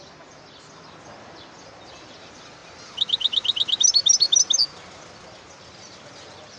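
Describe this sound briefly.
European goldfinch singing.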